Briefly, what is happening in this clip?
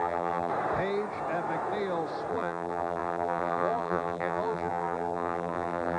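Large football-stadium crowd: a steady, dense din of many voices and shouts.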